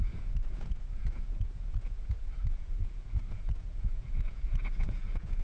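Mountain bike rolling fast over a rough dirt and rock trail: a steady low rumble with quick, irregular thuds as the wheels and frame take the bumps, heard through the bike-borne camera.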